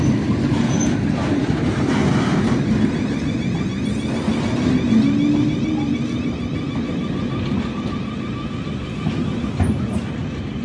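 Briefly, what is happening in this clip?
Freight train led by a Class 08 diesel shunter rolling slowly past.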